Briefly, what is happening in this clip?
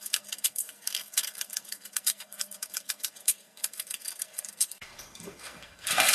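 Hand pop-rivet tool setting stainless steel rivets into a steel ammo-can lid.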